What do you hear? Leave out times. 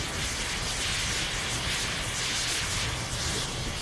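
Footplate sound of a Maunsell S15 two-cylinder 4-6-0 steam locomotive under way.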